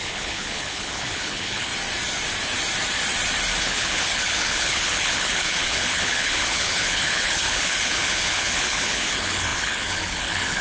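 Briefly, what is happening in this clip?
Bosch heat gun blowing hot air onto a plastic car bumper.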